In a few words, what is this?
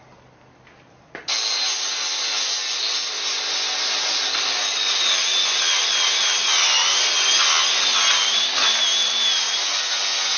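angle grinder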